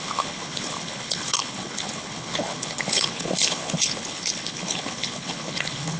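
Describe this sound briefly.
Puppy chewing a raw baby carrot.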